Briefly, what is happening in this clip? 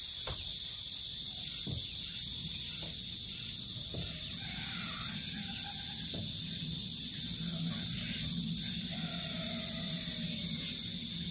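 Insects chirring steadily.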